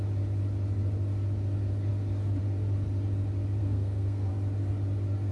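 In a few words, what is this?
hum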